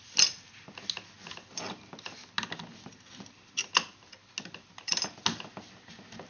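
Gloved hands pushing thin plastic control tubes into the push-fit fittings of a Surestop water valve: a scatter of small, irregular clicks and knocks from handling the tubing and valve body.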